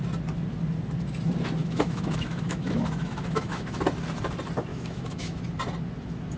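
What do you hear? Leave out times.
Scattered light clicks and rustles of hands handling insulated wires as they are twisted and fitted into a stepper-driver terminal, over a steady low hum.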